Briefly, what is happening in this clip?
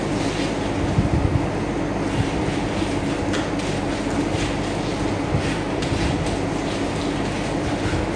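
Hands rubbing wheat paste onto the jute twine spiking of a Maltese firework shell, giving soft rustles and a few faint clicks over a steady room hum.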